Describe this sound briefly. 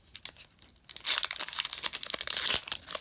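Foil wrapper of a Pokémon Sword and Shield booster pack crinkling and being torn open by hand.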